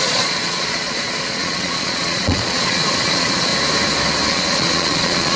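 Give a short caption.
Large vertical band saw running steadily with a high hiss as a log on the sliding carriage is fed through the blade.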